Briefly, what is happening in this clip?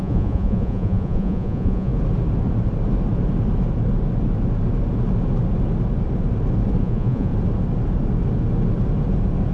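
Steady low road noise inside a car cruising at highway speed: tyre and engine drone at a constant level, without change.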